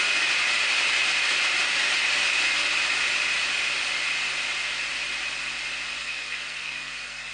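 A steady hiss that starts abruptly and slowly fades away over several seconds.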